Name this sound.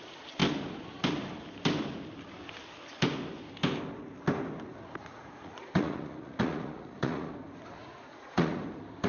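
drum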